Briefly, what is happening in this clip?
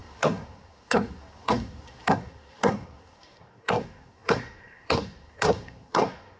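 Hammer driving nails through a diagonal wooden let-in brace into wall studs.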